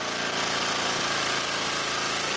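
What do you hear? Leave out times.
Antique single-cylinder air-cooled small engine running steadily and loudly on the bench with its air cleaner off.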